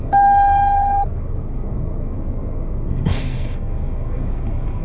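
The 2019 Toyota Corolla's 2.0-litre four-cylinder idles with a low steady rumble. Shortly after the start the instrument cluster gives a single warning chime, a steady high tone about a second long, as a check engine fault is shown. A brief rustle follows about three seconds in.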